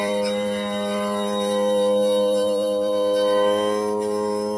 Recorded with ZOOM H1 near the strings while I makes a drone sound with the Ebow. Guitar is a Jazzmaster. No amplifier used.